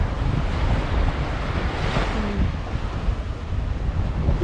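Wind buffeting the microphone over small waves washing onto a sandy shore, with a swell of surf hiss about two seconds in.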